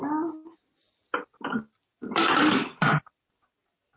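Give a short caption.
Hard plastic Thermomix lid being handled, scraped down and set back on the steel mixing bowl: a few light clicks and knocks.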